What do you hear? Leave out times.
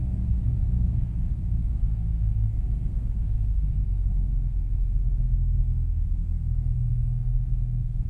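Cessna 172M's four-cylinder Lycoming engine and propeller droning steadily through the cabin on final approach to landing.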